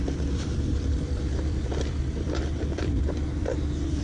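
Rummaging through a backpack for a pair of pliers: fabric rustling with several sharp clicks and clinks of gear, most of them in the second half, over a steady low rumble.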